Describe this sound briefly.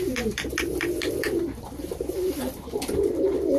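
A flock of domestic pigeons cooing together, a continuous overlapping low cooing.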